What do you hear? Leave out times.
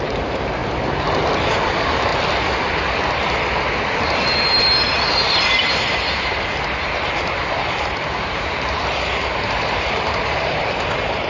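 O gauge model freight train rolling past, a steady running noise of its wheels on the track.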